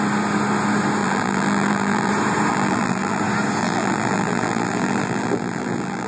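Steady mechanical hum: a constant low drone with a broad hiss over it, unchanging in level.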